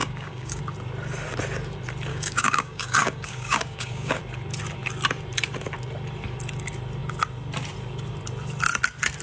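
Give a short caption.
Flaky freezer frost being bitten and chewed in crisp crunches, coming in clusters with short pauses, along with fingers scraping frost off a frost-covered humidifier. A steady low hum runs underneath.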